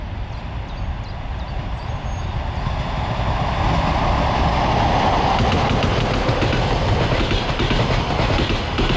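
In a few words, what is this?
passenger train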